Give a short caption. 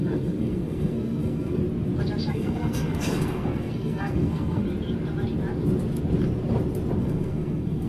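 Steady low rumble of a moving JR East E657-series limited express train, heard from inside the passenger car, with people talking over it throughout.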